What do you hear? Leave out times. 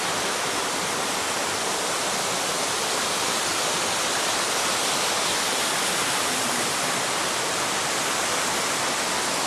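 Mountain waterfall cascading over rocks in a narrow gorge: a loud, steady rush of falling water.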